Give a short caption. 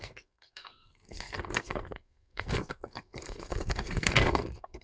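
Trading-card pack packaging being torn open and crinkled by hand, in irregular bursts of rustling and tearing.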